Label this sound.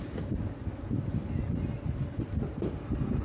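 cordless drill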